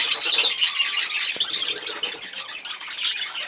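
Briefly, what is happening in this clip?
Budgerigars chattering while one feeds the other beak to beak.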